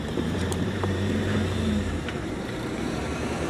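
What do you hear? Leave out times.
Cars and a van driving over a level crossing one after another.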